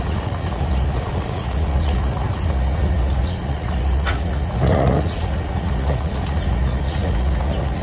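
Boiling water being poured out of a pot through a wire strainer basket onto the ground, straining the cooking water off boiled pokeweed greens, with one brief louder gush about halfway through over a steady low outdoor rumble.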